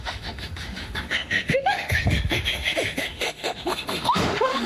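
People laughing in quick repeated bursts.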